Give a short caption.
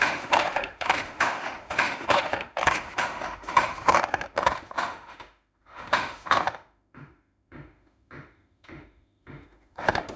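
Wooden handloom being worked.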